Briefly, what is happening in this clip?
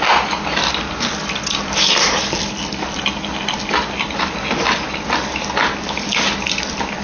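Close-miked eating sounds: wet chewing, lip smacks and bites into chicken, with fingers working through biryani rice. Short sharp smacks and clicks come at irregular intervals over a faint steady hum.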